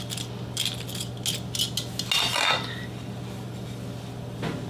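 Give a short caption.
Metal kitchen tongs clicking and clinking a few times.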